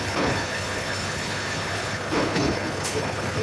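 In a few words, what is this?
packaging machine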